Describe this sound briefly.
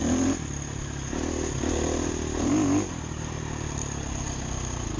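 Enduro motorcycle engine being ridden hard off-road, revving up and falling back again and again as the throttle opens and closes and the gears change.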